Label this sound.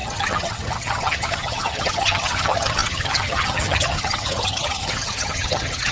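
fountain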